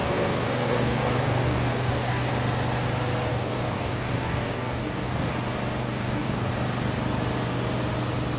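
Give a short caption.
Plastic film recycling and pelletizing line running: a steady mechanical hum of motors and blowers with a strong low drone, unchanging apart from small swells in loudness.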